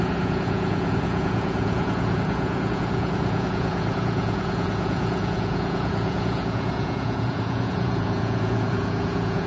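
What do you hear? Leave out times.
Ford F-750 bucket truck's engine idling steadily while the hydraulic aerial boom is raised, with a few sharp clicks.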